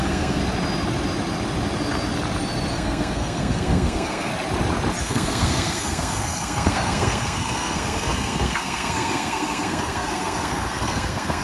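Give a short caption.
Peterbilt 320 garbage truck's engine running steadily with the hydraulics working the Heil side-loader arm.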